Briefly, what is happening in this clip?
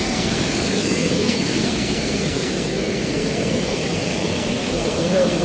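Steady rush of water pouring through an open weir sluice gate and churning in the turbulent outflow below.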